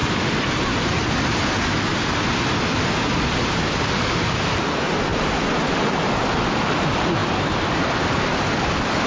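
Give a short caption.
Rushing water of a waterfall cascading over granite rock, a steady, even hiss.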